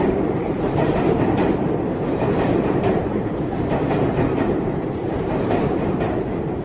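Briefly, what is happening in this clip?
New York City Subway R188 train coming in from the tunnel and running past alongside the platform, a loud rumble with a rapid string of clicks from the wheels over the rail joints as the cars go by.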